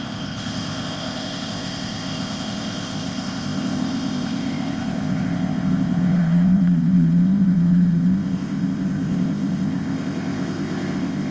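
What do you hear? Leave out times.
Jeep Wrangler Rubicon winching itself out of deep mud: its engine and winch running under load as a steady mechanical drone.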